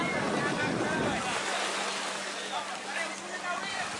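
Small motorboat crossing offshore, its engine a steady low hum, over gentle surf and wind on the microphone, with people's voices in the background.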